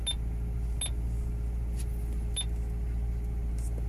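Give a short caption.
Maserati GranTurismo's V8 idling, heard inside the cabin as a steady low hum. Over it come about six short, high-pitched clicks, the touchscreen key tones of an Android head unit as its screen is tapped.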